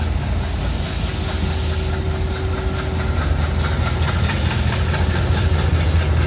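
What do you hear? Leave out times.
A diesel-locomotive-hauled passenger train passes close by, with a heavy low rumble of the locomotive and its wheels clattering rapidly over the rail joints.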